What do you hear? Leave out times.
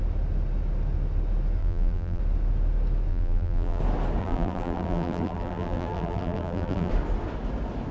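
Volvo truck's diesel engine running with a steady deep rumble as the truck is driven.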